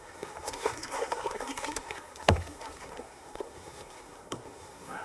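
A hooked coho salmon splashing at the surface beside the boat, with water sloshing. About two and a half seconds in comes a single sharp knock, the loudest sound.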